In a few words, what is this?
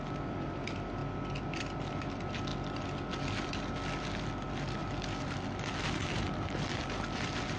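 plastic wrapping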